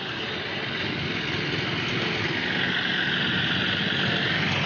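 Dust-storm wind gusting hard and buffeting the phone's microphone in a rough, steady roar that grows louder.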